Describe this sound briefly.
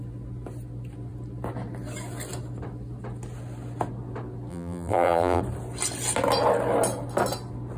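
A long metal weaving hook and a weaving stick are drawn out of the cotton loops on a potholder loom and set down on a tabletop.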